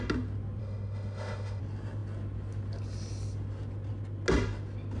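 Soft rustling as a raw geoduck is rolled and pressed in dried chili flakes on a plate, with a sharp knock about four seconds in.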